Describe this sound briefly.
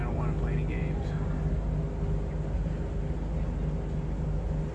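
A machine running with a steady low hum, even throughout, with faint voices behind it.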